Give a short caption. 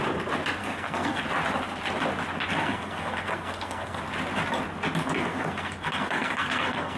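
A ferret moving through a flexible corrugated plastic tunnel, making uneven bursts of short scratchy clicks and rustles.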